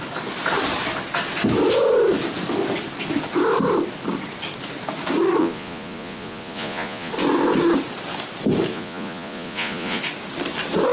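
A domestic cat making short, faint, low calls, each rising and falling in pitch, about every two seconds. A single soft tap comes about two-thirds of the way through.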